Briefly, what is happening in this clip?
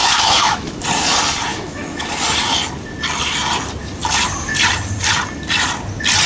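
A cow being milked by hand.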